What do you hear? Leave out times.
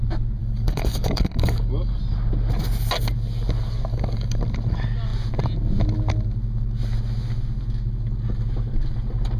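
Tow vehicle's engine running steadily while reversing a boat trailer down a launch ramp, heard from inside the vehicle's cargo area, with a few short voice-like sounds over it.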